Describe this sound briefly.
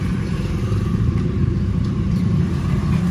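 Low, steady rumble of a running vehicle engine, with a few light clicks scattered through it.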